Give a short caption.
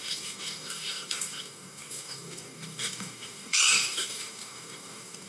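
Pomeranian puppies playing.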